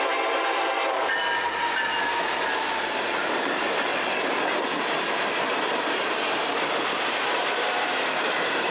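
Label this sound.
freight train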